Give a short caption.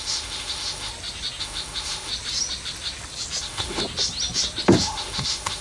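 Dense, steady ticking chorus of insects and frogs.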